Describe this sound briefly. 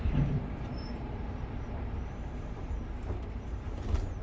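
Class A motorhome's engine running with a steady low rumble, heard from inside the cab as it pulls away, with a few knocks and rattles over it.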